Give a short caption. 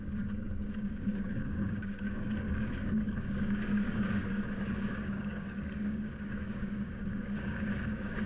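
Windrider Rave hydrofoil trimaran under sail: water rushing past the hulls and wind on the microphone, with a steady low hum throughout.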